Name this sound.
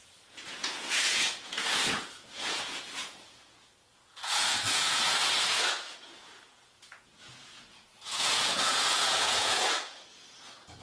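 trowel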